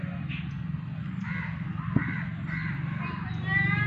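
A bird cawing a few times with short harsh calls, the loudest call near the end, over a steady low hum.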